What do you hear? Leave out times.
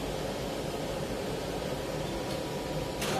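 Steady machinery hum and noise in a heat-treatment furnace shop around an open gas carburising furnace, with a few brief knocks.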